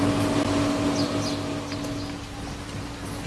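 A steady mechanical hum, like a fan or air-conditioning unit, that fades out about three quarters of the way in, with a few short, high, falling chirps over it.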